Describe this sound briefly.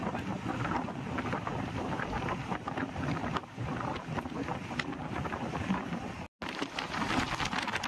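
Express passenger train running at speed: a steady rush of wheels on rail and wind.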